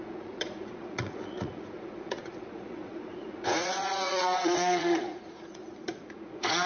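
Hand-held immersion blender run in two short bursts, chopping mango chunks into puree in a plastic jug; the motor's pitch drops just after each start as the blades bite into the fruit. A few light clicks come before the first burst, about three and a half seconds in.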